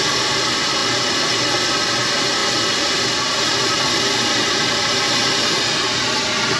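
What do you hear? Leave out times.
Water spraying hard and steadily from a hose's trigger spray gun, with a pump running behind it, at a grease-clogged drain line.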